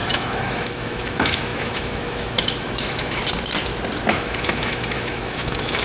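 Scattered small clicks and taps at irregular moments as hands pull wiring harnesses and connectors and handle metal and plastic parts on the opened back of a flat-screen TV.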